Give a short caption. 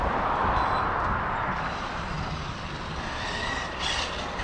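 Arrma Big Rock electric RC monster truck driving over a dirt track.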